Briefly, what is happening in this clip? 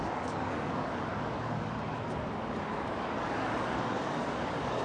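Steady street noise: cars passing on the road beside the sidewalk, mixed with a pet stroller's wheels rolling over concrete.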